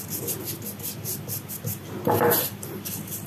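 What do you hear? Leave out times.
Paintbrush loaded with gouache rubbing and scratching across paper in short strokes.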